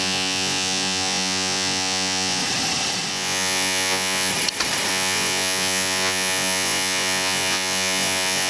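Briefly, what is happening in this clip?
Steady jet turbine noise from a running aircraft.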